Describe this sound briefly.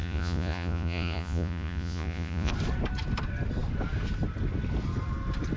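Wind buffeting the microphone, a steady low rumble over open water, with occasional short clicks and knocks from handling gear on the boat.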